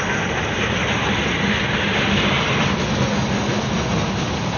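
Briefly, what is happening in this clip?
Freight cars of a CSX mixed freight train rolling past close by: steel wheels running over the rails in a steady, loud rolling noise, with a few brief stretches of higher-pitched wheel noise.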